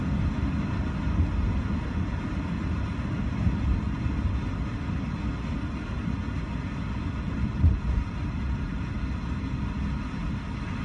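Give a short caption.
Steady low rumble of a car's tyres and engine heard from inside the cabin while driving, with a brief louder bump late on.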